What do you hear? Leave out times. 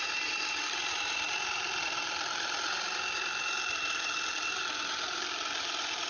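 Electric drive and hydraulic pump motors of a scale RC JCB 3CX backhoe loader whining steadily as it drives and works its front bucket.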